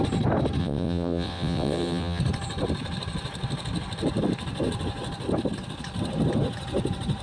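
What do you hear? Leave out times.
Old two-wheel hand tractor's engine running under load as it pulls a moldboard plough through flooded rice-field mud, its level rising and falling unevenly.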